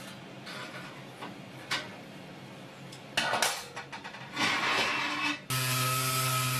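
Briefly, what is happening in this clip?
Metal clinks and knocks of scroll tongs working iron rod.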